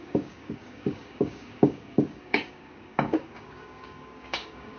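Hands patting and slapping flatbread dough into a roti: a run of sharp slaps about two a second, pausing briefly just past the middle.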